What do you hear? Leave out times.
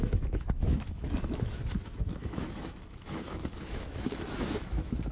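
Cardboard shipping box handled and rummaged through by gloved hands.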